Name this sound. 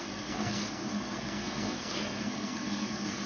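simmering food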